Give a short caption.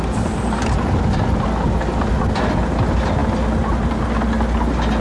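Heavy-equipment diesel engine running steadily.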